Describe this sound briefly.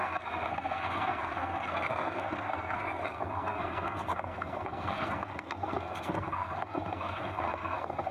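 Mountain bike rolling down a wet, muddy trail: the knobby tyres hissing and splashing on the wet ground and the frame knocking and rattling over the bumps, picked up by a camera mounted on the frame. A few separate knocks as it sets off.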